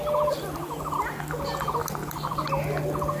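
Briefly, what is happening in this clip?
Animal calls: short, rapid chattering trills repeat again and again, with a few gliding notes, over a steady low hum.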